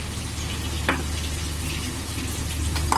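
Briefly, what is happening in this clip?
Breaded chicken schnitzels frying in hot oil in a full pan: a steady sizzle, with a few faint clicks.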